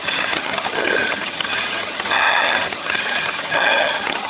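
A hiker's heavy breathing close to the microphone: two loud, puffing exhales about a second and a half apart over a steady hiss.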